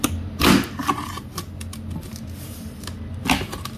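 Flathead screwdriver prying at a body retaining clip on a golf cart's rear body: sharp clicks and knocks of the tip against the metal frame, the loudest about half a second in and another near the end.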